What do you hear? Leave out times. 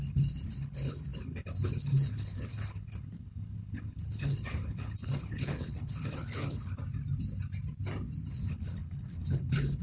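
A cat toy with a small bell jingling and rattling in on-and-off bursts as a cat bats and chases it, with scattered soft knocks and thumps from the play.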